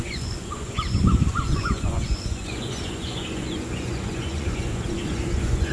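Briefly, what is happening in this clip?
Outdoor ambience of several birds calling and chirping.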